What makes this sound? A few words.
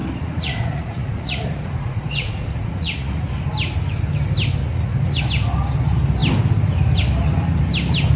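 bird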